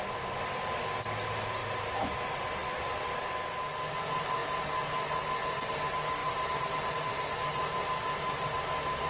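Steady fan-like hum and hiss of a running machine, with a faint steady high tone and a couple of light metal clicks about half a second in.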